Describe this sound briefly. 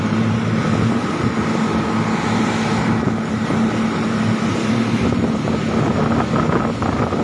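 A boat engine running steadily under way, with water rushing and splashing along the hull and wind buffeting the microphone.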